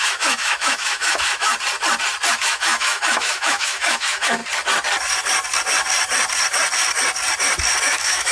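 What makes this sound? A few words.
hand saw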